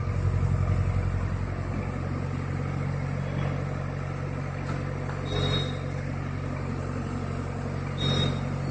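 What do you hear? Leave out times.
ACE 14XW pick-and-carry crane's diesel engine running steadily while the boom is held and adjusted.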